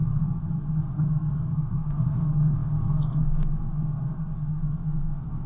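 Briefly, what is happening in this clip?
Steady car engine and road drone heard from inside the cabin of a car driving on a snowy road, with a few faint ticks.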